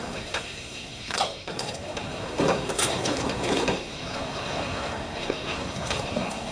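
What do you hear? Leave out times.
Homemade electric lawn tractor running in spurts with a steady mechanical whir, pushing loose dirt with a front blade, with sharp clicks and knocks at irregular times.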